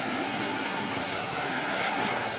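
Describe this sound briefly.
Surf washing on the beach, with the engines of an Aegean Airbus A320neo on final approach growing steadily louder.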